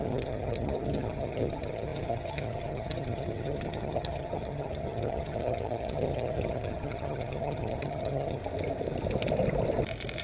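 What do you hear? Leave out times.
Underwater sound as a scuba diver hears it: a steady low rushing, broken by several louder surges of exhaled regulator bubbles.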